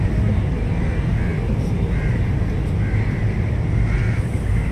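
Birds calling repeatedly in short calls, over a steady low rumble of city traffic.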